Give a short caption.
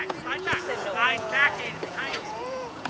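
Indistinct shouting and calling from spectators and players across an open soccer field.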